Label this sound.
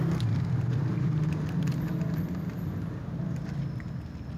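cat eating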